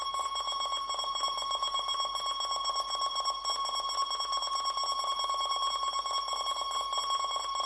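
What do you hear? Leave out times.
Mindeo MP9900 2D barcode scanner's beeper sounding in a rapid, almost unbroken stream as it reads barcodes on cards spinning past it, giving a steady fluttering beep tone.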